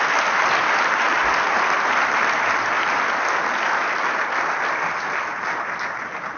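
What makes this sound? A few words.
applause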